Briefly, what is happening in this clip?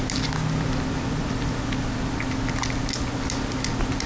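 A cat chewing dry kibble.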